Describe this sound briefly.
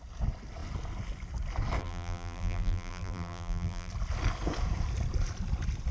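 Choppy sea water sloshing and splashing close to the microphone, with wind buffeting it.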